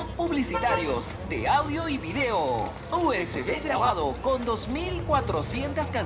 Speech > Solo speech
Vocal Paruro Lima Peru Vendedor de USB con canciones
Vocal Sound. Recorded audio heard on the streets of Paruro - Lima in a business that sells USBs recorded with songs. Paruro Street in Lima is a historic, bustling lane famed for its traditional watch repair shops, old-school jewelry stores, and classic street food like anticuchos. It feels like a step back in time with its colonial balconies and authentic local vibe.
peru, Paruro, lima, VOCAL, coster, usb, Street, vendors